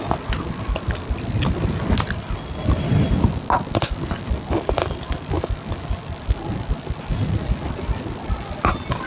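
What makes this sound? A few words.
crunching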